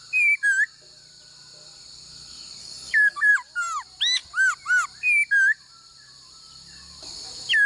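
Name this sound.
laughingthrush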